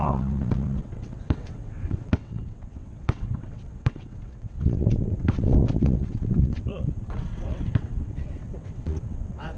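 Basketball bouncing on an asphalt court: single sharp bounces roughly a second apart, with a stretch of low noise midway. A voice calls out at the very start.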